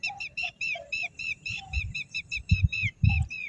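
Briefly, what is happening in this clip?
Pipit nestlings begging at the nest.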